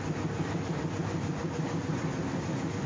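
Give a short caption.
Diesel locomotive engine idling steadily at close range, a constant loud low hum with no change in speed.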